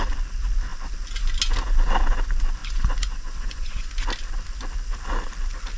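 Plastic-jacketed fibre-optic drop cables rustling, scraping and clicking against each other and the pole's metal clamp as they are pulled and sorted by hand, in irregular short bursts over a steady low rumble.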